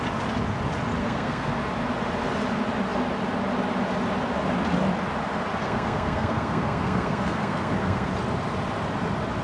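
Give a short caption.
Steady city street traffic: vehicle engines and tyre noise.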